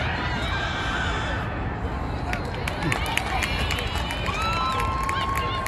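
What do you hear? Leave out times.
Shouts and calls from players and spectators at an outdoor soccer match, with no clear words, over a steady low background rumble.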